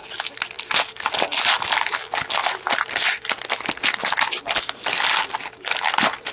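Wrapper of a 2013 Momentum football card pack being torn open and crinkled in the hands: a dense run of crackles and rustles.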